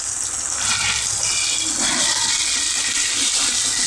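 Chopped green onions and tomatoes sizzling steadily in oil in a steel kadai, with the spices just added on top; a spatula starts stirring them near the end.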